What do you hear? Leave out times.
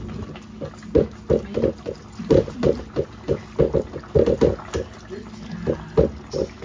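Thick conch stew (ragout) simmering in a pot.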